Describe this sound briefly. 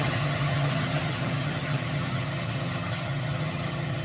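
New Idea 801 Uni-harvester power unit with its 868 forage chopper running steadily as it chops alfalfa, a loud, even drone.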